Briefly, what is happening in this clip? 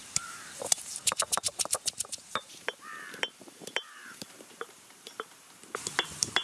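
Stone roller of a traditional ammi kal grinding stone knocking and scraping on its stone slab as fresh ginger and turmeric are crushed and ground. The sound comes as quick runs of sharp stone-on-stone clicks.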